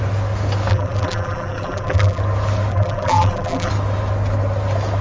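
A steady low hum with a fainter higher steady tone over it, and one short high beep a little over three seconds in.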